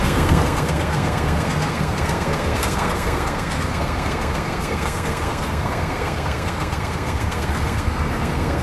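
Interior of a 2002 MCI D4000 coach underway: the Detroit Diesel Series 60 engine running steadily under road and tyre noise.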